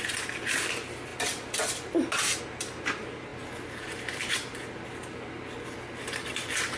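Paper cupcake liners crinkling as they are peeled apart from a stack: a run of short, crisp rustles and clicks, thick for the first three seconds, then a few more near the end.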